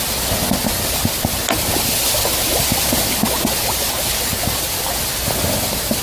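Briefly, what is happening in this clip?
A fishing rod and spinning reel being handled during a lure retrieve.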